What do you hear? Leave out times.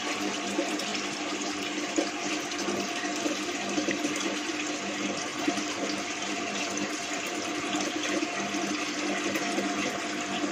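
Aquarium filter running: a steady rush of moving, splashing water over a constant low hum.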